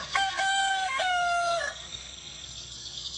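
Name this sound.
rooster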